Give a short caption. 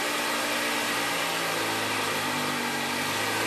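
Small two-stroke engine of a handmade mini bike running through the engine's original exhaust.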